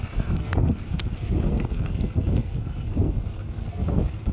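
Wind buffeting the microphone of a bike-mounted camera while riding, over the rumble of a Maxxis Minion DHRII 29x2.6 mountain-bike tyre rolling on gravel, with scattered sharp ticks.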